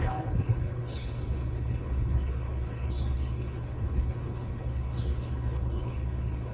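Approaching diesel locomotive's air horn sounding for a grade crossing: one long chord-like blast that ends about half a second in, then another long blast starting near the end. A low steady rumble runs beneath, with a few short bird chirps.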